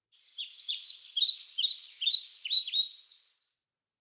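Recorded birdsong opening a textbook listening track: a quick series of short, high, downward-sliding chirps, about three or four a second, lasting about three seconds.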